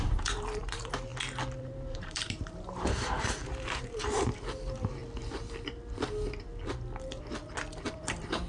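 Close-miked mouth sounds of a man eating a Burger King Whopper with cheese: moist chewing and lip smacks, with a fresh bite into the burger's bun and patty about three to four seconds in.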